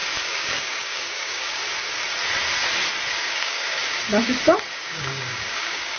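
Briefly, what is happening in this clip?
Thin slices of hanwoo beef sizzling steadily on a hot cast-iron grill pan.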